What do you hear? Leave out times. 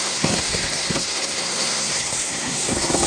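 Oxy-fuel cutting torch hissing steadily as it burns through a steel truck chassis rail.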